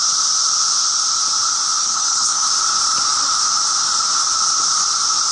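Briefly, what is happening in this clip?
Chorus of periodical 17-year cicadas (Magicicada) in the forest canopy: a steady, continuous whirring drone of many males calling at once during their mating emergence.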